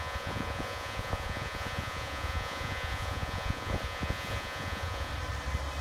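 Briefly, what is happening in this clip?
A large engine running steadily: a deep, constant drone with a steady whine above it.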